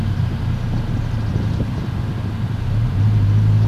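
Car engine and wet-road tyre noise heard from inside the cabin while driving slowly in the rain. A steady low engine hum becomes louder about three seconds in.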